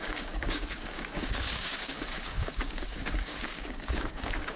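Dry fallen leaves and loose stones crunching on a dirt trail, a steady crackle with many scattered sharp clicks as the bike and rider move over it.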